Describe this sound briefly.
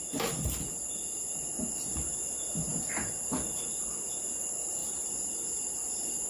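Steady high-pitched chorus of night insects.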